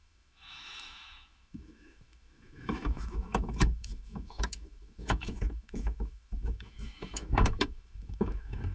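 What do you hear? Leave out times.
Flat screwdriver working the tailgate lock mechanism of an Opel Astra H hatchback through the hole in the trim.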